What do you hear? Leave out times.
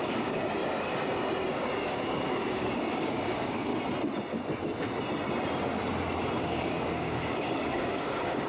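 Container freight wagons of a passing freight train rolling by close at speed: a loud, steady rumble of steel wheels on rail, with the clickety-clack of wheels over rail joints.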